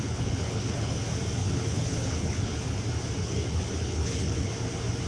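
Steady low rumble of a passenger rail car running, heard from inside the car, with a faint even hiss above it.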